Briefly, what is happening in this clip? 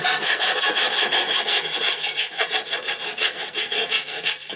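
Fine fretsaw blade cutting a thin metal boulle sheet along a scroll pattern.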